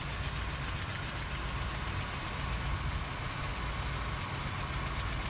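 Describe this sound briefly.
Cordless grease gun running continuously as it pumps grease onto a truck's fifth-wheel plate: a steady motor whirr with a regular low pulsing from the pump strokes.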